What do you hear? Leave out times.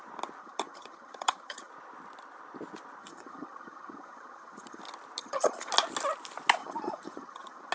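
Plastic building bricks being handled and pressed together.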